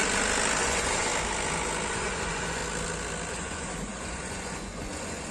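Light cab-chassis truck's engine running as the truck drives off across dirt, growing steadily fainter as it moves away.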